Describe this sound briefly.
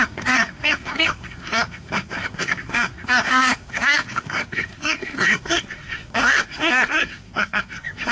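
A flock of domestic ducks quacking and chattering continuously, many short calls overlapping, as they crowd around a hand offering food.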